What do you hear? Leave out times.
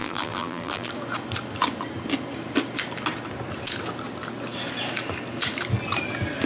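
Close-up chewing and biting of crunchy deep-fried pork skin from a crispy pork head: irregular sharp crackles and crunches.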